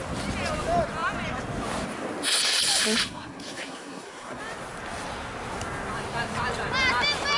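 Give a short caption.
Shouted calls from players on a youth football pitch, short raised voices carrying across the field over a steady outdoor noise bed.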